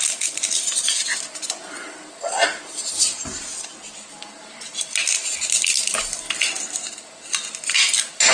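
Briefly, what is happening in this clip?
Plastic toy food pieces being handled: light clicks and clatters against each other and the plastic bowl.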